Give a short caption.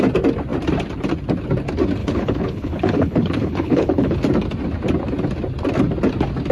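Rain pattering on a parked Mercedes car's roof and body, heard from inside the cabin: a steady, dense run of small drop ticks.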